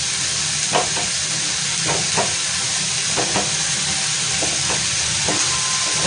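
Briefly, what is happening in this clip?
Egg frying and sizzling in oil in a frying pan alongside diced carrots and green beans, a steady hiss, while a spatula stirs it and scrapes and taps the pan now and then with sharp clicks.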